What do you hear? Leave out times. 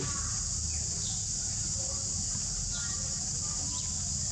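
Steady high-pitched drone of an insect chorus.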